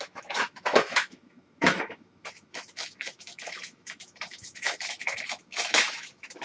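Foil wrapper of a trading-card pack crinkling and tearing as it is handled and ripped open: a run of sharp crackles, a few at first and coming thick and fast from about two and a half seconds in.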